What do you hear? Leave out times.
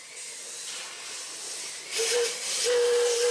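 Puffing Billy narrow-gauge steam locomotive 12A blowing its steam whistle in three spells as it approaches and passes. One spell is a long held blast and the others are broken into short toots, over a loud hiss of steam.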